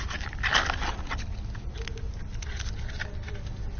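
Cardboard candy box and foil wrapper being handled: short crinkles and rustles as the box end is opened and a foil-wrapped chocolate egg is drawn out. The loudest rustle comes about a second in.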